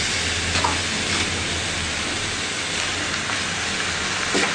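Raw chicken pieces sizzling steadily in a hot, dry stainless-steel wok as they are stirred with a metal spatula, with a few faint scrapes and knocks of the spatula.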